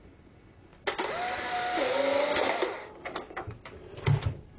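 Polaroid instant camera taking a picture: a sharp shutter click, then its motor whirs for about a second and a half, dropping in pitch partway, as it ejects the print. A few handling clicks and knocks follow.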